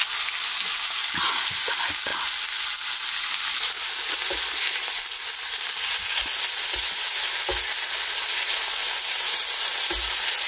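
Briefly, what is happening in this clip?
Slices of pork belly sizzling on a hot griddle: a steady, high hiss of fat frying, with occasional light knocks.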